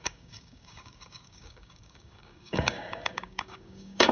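Knife blade and plastic power-bank case scraping and clicking as a swollen lithium-ion battery is pried off the double-sided tape and glue holding it in. There are a few sharp clicks, then a scraping spell partway through, and a short, louder burst of scraping just before the end.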